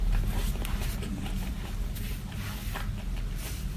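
A person chewing salmon sushi with the mouth closed: soft, wet mouth clicks a few times over the seconds, over a steady low electrical hum.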